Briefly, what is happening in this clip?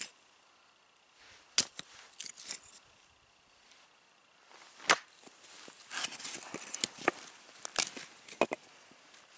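Hatchet splitting small sticks of firewood into kindling: a series of sharp, irregularly spaced chops and cracks of wood. Between the blows come smaller knocks and rustling as the split pieces are handled.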